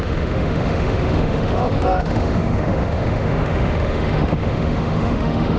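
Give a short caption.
Motorised snow dog's small engine running steadily under load as it tows two laden sleds over packed snow, heard from the towed sled.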